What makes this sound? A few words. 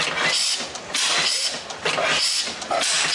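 stationary engine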